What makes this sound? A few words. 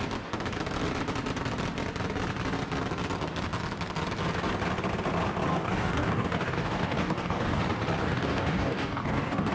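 firecrackers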